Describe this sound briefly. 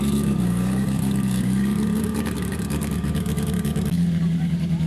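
Sand drag buggy engine running with a wavering, lumpy note. A stretch of onboard sound follows, with a loud steady hiss.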